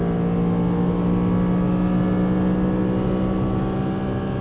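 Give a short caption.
A 2011 Honda Civic Si's 2.0-litre K20 four-cylinder with a cold air intake, heard from inside the cabin under full-throttle acceleration.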